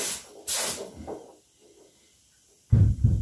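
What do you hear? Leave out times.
Compressed-air paint spray gun hissing in short bursts while spraying primer onto tractor wheel weights.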